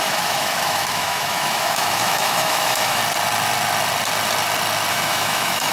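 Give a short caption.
Steady faint hiss with scattered faint clicks.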